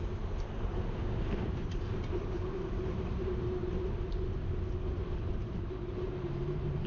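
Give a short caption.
Steady rolling rumble of a bicycle riding along a paved cycle path, picked up by a GoPro riding with it: tyre and road noise under a constant low hum.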